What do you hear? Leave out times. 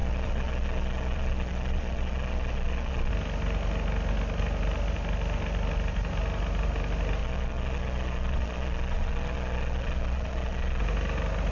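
A steady, unchanging low mechanical hum with several constant pitched tones under a hiss.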